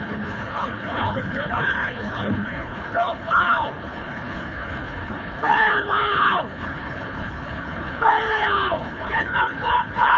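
Water pouring over a low-head dam as a steady rush, with people shouting again and again over it, loudest about five and a half seconds in and through the last few seconds.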